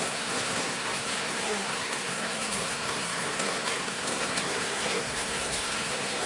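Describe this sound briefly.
Steady rain falling, a dense even hiss with many fine ticks of individual drops.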